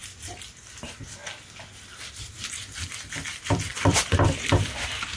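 Nitrile-gloved hands handling slices of roast prime rib on a metal pizza tray: faint rustling and light clicks, with a busier run of louder handling noises a little past the middle.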